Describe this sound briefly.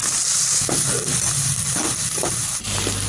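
Sliced onions, ginger and garlic sizzling in hot oil in a pan, stirred with a perforated steel skimmer.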